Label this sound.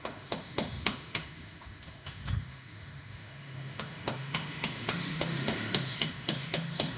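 hammer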